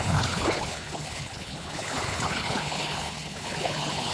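Small waves lapping at the edge of a sandy beach, over a low steady hum.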